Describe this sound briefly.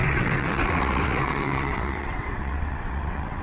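Two cars driving past on the street, each swelling up and fading away.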